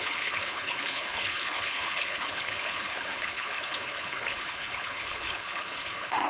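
Raw beef chunks frying in hot oil with ginger-garlic paste in a nonstick wok, a steady sizzle as the meat begins to sear. About six seconds in, a brief loud sound cuts in and quickly fades.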